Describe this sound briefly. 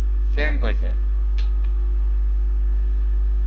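Loud, steady electrical mains hum with a ladder of overtones, picked up through the recording chain. A few faint clicks sound through it.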